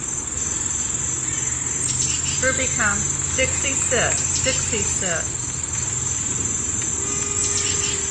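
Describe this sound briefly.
Insects droning steadily at a high pitch.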